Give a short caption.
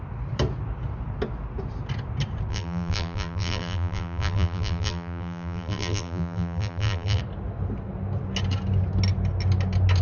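Small ratchet wrench clicking, with light metal clinks, in irregular bursts as it backs out the square-drive oil drain plug of a Briggs & Stratton EX1900 mower engine. A low steady rumble runs underneath.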